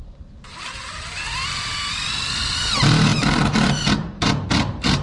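Cordless DeWalt drill driving a fastener into a steel roof: the motor whines and rises in pitch as it spins up, then drops and bogs down as the fastener bites into the metal, followed by three or four short trigger bursts to seat it. The sound cuts off suddenly near the end.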